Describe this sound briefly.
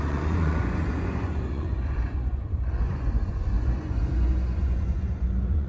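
Combine harvester engine running, heard from inside the cab with a heavy low rumble.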